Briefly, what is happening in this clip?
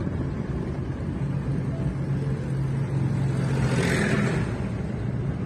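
Car engine running steadily, heard from inside the cabin while driving.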